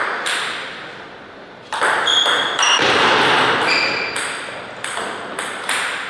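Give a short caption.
Table tennis ball clicking off paddles and the table, each hit ringing briefly.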